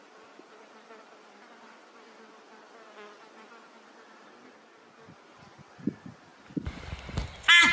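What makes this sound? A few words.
fly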